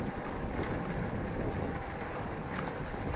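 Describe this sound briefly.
Steady wind noise on a bike-mounted action camera's microphone while cycling, with tyres rumbling over brick paving and scattered small rattles and clicks.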